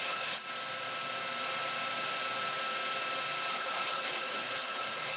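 Metal lathe running with an insert turning tool cutting a small part: a steady machine hum made of several even tones over a hiss, with a thin high-pitched cutting tone that fades in and out. A short click about half a second in.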